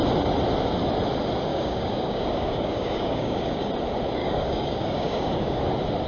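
Ocean waves surging and washing over a rock ledge, a steady rush of surf that swells slightly at the start, with some wind on the microphone.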